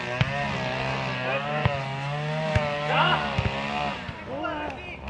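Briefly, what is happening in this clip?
A futnet ball being kicked and bouncing on the court: a dozen or so sharp single thuds scattered through the rally.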